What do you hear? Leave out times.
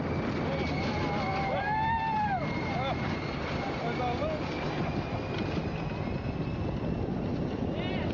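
Wind rushing over the microphone of an open Test Track ride vehicle on its high-speed outdoor run.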